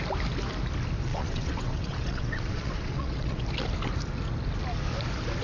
cologne, rodenkirchen, at the rhine
at the rhine water, children playing aside
soundmap nrw: social ambiences/ listen to the people in & outdoor topographic field recordings